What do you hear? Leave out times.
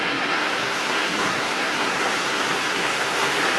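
Waterfall water cascading down a sloping rock face in a loud, steady rush.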